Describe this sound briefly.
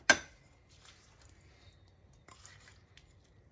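A metal spoon and ceramic dishes clinking.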